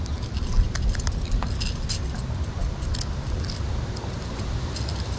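Small metallic clicks and clinks of pliers working a lure's treble hooks free from a smallmouth bass's mouth, over a steady low rumble.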